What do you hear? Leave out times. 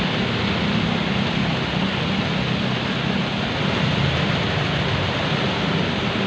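Heavy rain falling: a loud, steady, even rush of water.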